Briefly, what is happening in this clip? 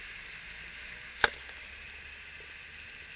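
Steady, muffled driving noise of a 1962 Triumph Herald 1200 on the move, mostly road and wind noise.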